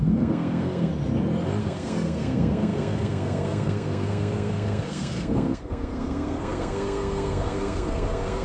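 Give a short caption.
1969 Camaro's 572 cubic inch twin-turbo big-block V8 pulling hard through the gears, the revs climbing and dropping back at each shift, with a high turbo whistle during the pulls.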